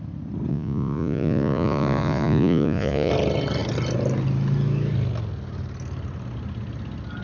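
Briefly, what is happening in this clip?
Motorcycle engines riding past.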